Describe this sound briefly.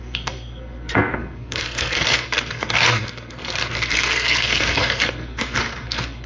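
A few sharp clicks.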